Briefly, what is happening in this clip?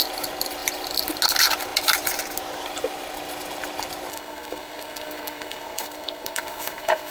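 Scattered light clicks, taps and knocks of plastic and metal parts being handled and fitted together as a small microscope stand is assembled: a metal rail, bracket and plastic base. The clicks come singly and in short clusters.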